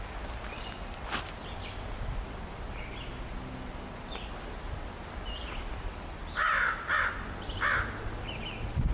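Small birds chirping now and then, with three louder bird calls in quick succession about six and a half seconds in. Footsteps on leaf litter come near the end.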